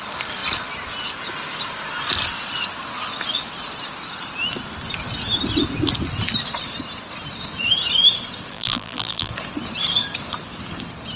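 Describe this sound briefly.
Birds chirping with many short calls throughout, with a few sharp clicks. A car passes on the road.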